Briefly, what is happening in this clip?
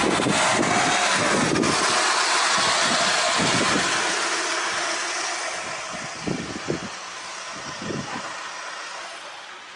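A car running.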